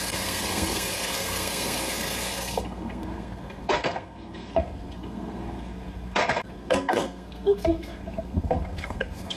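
Kitchen tap running into the sink, shut off abruptly about two and a half seconds in, followed by a scatter of sharp clicks and knocks as plastic baby bottles are handled with silicone-tipped kitchen tongs.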